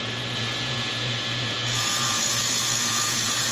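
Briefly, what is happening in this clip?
Table saw running at full speed with a steady motor hum.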